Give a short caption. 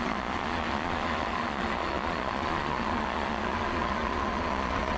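Diesel multiple-unit passenger trains running along the station tracks.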